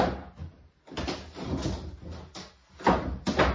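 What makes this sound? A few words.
door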